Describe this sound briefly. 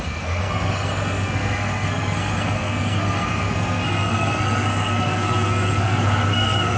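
Heavy diesel engine of road-building machinery running steadily under load.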